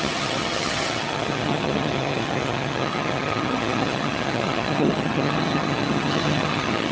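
Crane truck's diesel engine running steadily, driving the hydraulics of a telescopic crane as it hoists its hook, with a short knock about four and a half seconds in.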